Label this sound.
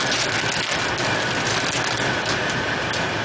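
card wrapper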